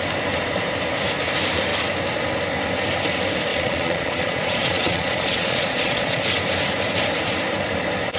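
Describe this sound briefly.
Disposable plastic glove crinkling and raw beef squishing wet as a gloved hand kneads sliced beef with marinade in a stainless steel bowl, over a steady low hum.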